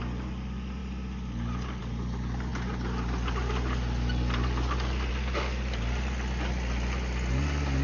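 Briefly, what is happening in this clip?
Diesel engine of heavy earthmoving equipment running under load, its engine note shifting up and down several times.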